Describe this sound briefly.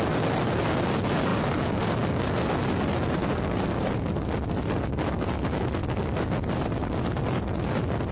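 Steady wind rush and road noise from driving at speed, with wind buffeting the microphone.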